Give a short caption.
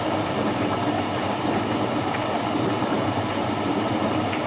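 Hoover VisionHD VHC 681B condenser tumble dryer running on its bone dry sensor cycle: a steady whir of the motor and fan with the drum tumbling laundry, and a few light clicks.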